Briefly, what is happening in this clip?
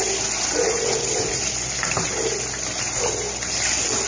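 Steady hiss of thick mutton gravy bubbling on the heat in a steel saucepan while it is stirred with a wooden spoon.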